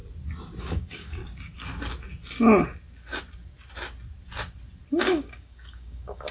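Close-miked mouth sounds of someone chewing a spoonful of halo-halo with tapioca balls: many wet clicks and smacks. There are two short voiced sounds, the louder about two and a half seconds in and another about two and a half seconds later.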